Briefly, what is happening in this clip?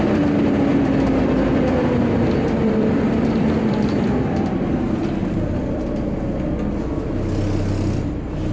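Volvo B7TL double-decker bus, heard from the upper deck: the engine runs under a whining, hoover-like cooling fan.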